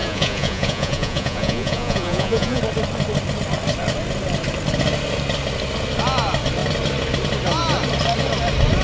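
Portable motor fire pump engine running steadily, with voices calling in the background.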